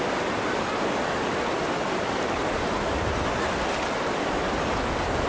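Steady rush of a shallow rocky river running over stones and small rapids.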